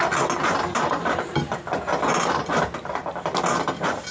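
Hands kneading a stiff egg dough for mantı in a glass bowl: a steady run of soft pushes and squishes, two or three a second.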